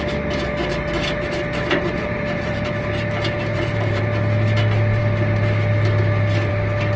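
Many small irregular clicks and light scraping from the original cam latch of an RV compartment door being worked loose by hand, over a steady low hum from some running machine.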